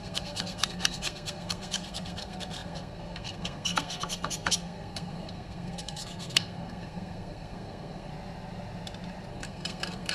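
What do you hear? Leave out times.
Hand work on metal engine parts during water pump assembly: irregular scraping, rubbing and sharp clicks of tools and parts, over a steady low hum.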